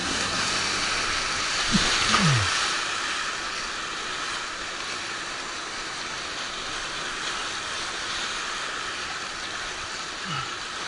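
Whitewater rapids rushing around a kayak: a steady noise of churning, splashing water. Two short falling sounds come about one and a half seconds in, and another near the end.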